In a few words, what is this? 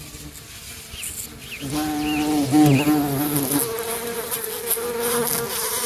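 bee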